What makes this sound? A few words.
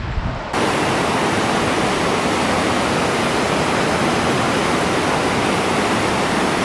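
river rapids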